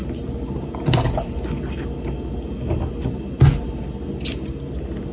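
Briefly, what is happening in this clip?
Scattered faint clicks and taps as a flexible jumper wire is handled and its pin pushed into a solderless breadboard.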